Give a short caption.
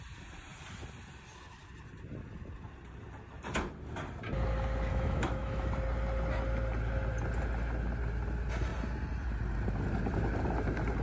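Heavy diesel earthmoving machinery. It runs more quietly.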